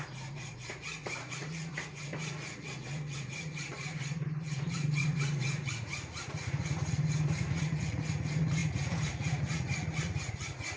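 Electric metalworking tool running continuously on a tubular steel gate, a steady low hum with a crackling hiss over it, stopping abruptly at the end.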